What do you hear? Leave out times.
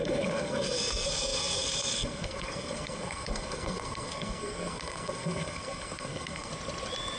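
Scuba diver breathing through a regulator underwater: a long bubbling rumble of exhaled air.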